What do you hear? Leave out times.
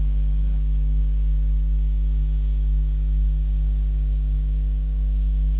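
Steady electrical mains hum: a low, even drone with a stack of higher overtones that never changes in level.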